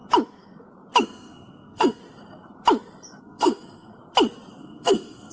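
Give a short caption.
Watercock calling.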